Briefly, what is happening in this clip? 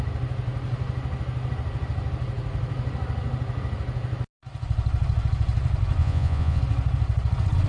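Suzuki Gixxer 150's 155 cc single-cylinder four-stroke engine idling steadily, the sound broken by four very short gaps.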